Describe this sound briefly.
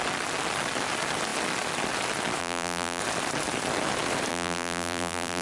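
Heavy downpour: dense, steady rain hitting a wet paved path, grass and trees.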